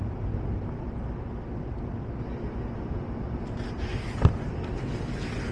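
Steady low background rumble, with one sharp click about four and a half seconds in as a Bosch Professional drill is handled.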